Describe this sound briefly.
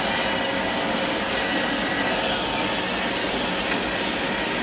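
iRobot Roomba robot vacuum running across carpet: a steady whir of its suction motor and spinning brushes.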